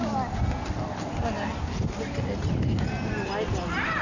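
Background chatter of several people's overlapping voices, none of it close or clear, with a few soft low thumps.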